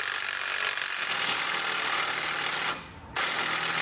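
Cordless impact wrench hammering U-bolt nuts down onto a leaf-spring pack. It stops briefly about three seconds in, then starts again.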